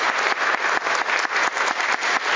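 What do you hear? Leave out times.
A short hush.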